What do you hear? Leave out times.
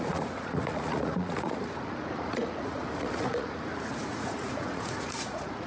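Silicone kitchen utensils being unpacked and set into a utensil holder: scattered light taps, knocks and packaging rustles, bunched in two busy stretches, over a steady background hiss.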